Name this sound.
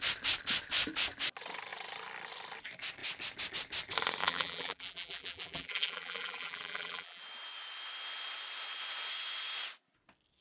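rust scraping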